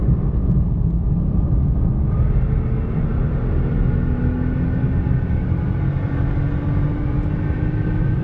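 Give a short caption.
Nissan GT-R R35's twin-turbo V6, fitted with a Nismo titanium exhaust, running hard at track speed, heard from inside the cabin.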